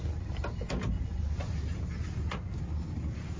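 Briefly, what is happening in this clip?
Four sharp clicks of the rear door latch and handle as the back door of a 1993 Toyota Land Cruiser Prado is worked open from inside, over a steady low rumble.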